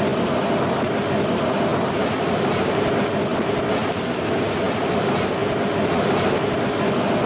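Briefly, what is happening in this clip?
Washington Metro subway train in an underground station.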